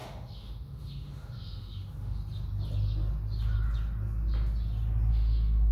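Paint roller on an extension pole being worked up and down a wall, laying on a first coat, with a soft repeated rasp about twice a second. A low rumble runs underneath and grows louder past the middle.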